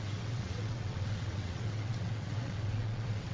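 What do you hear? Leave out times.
Steady low hum of an idling vehicle engine, with faint murmured talk over it and a few short knocks.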